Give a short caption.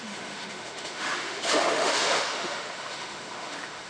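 Water sloshing and splashing around a swimming macaque carrying a baby.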